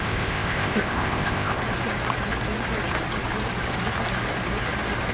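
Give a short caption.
Steady, even rain-like hiss with a faint low hum underneath, unchanging throughout. It is the kind of masking track that subliminal affirmation audio is hidden under.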